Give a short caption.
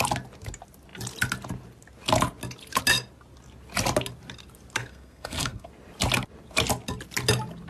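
Hands squishing and poking slime: a long string of short wet squelches, clicks and pops.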